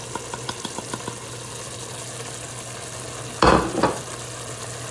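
Tomato and onion base sizzling faintly in a stainless steel pot while ground spices are stirred in with a wooden spoon. There are a few light clicks early on, then two sharp knocks about half a second apart a little past the middle, the first the loudest.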